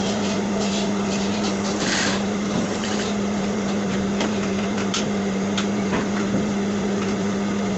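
Sewing machine motor humming steadily while fabric is worked under the presser foot, with a rustle of fabric about two seconds in and a few light clicks, the sharpest just after five seconds.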